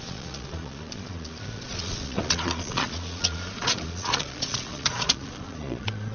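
Nissan X-Trail driving over a rutted, muddy forest track, heard from inside the cabin: a steady low engine hum, with a cluster of sharp knocks and rattles from about two and a half to five and a half seconds in as the car jolts over the ruts.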